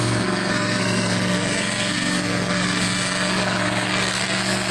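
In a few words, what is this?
tractor engine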